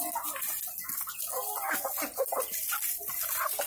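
A flock of chickens clucking in short calls, with scattered light ticks.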